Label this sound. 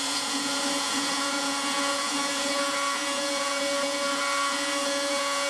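milling machine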